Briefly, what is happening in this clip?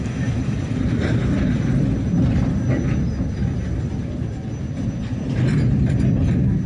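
Freight cars, a tank car and covered gondolas, rolling steadily past.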